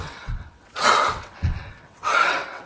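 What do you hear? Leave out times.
A woman breathing hard, with a sharp gasping exhale on each rep, over soft thuds of her feet landing on a carpeted floor in a steady rhythm as she does jumping lunges.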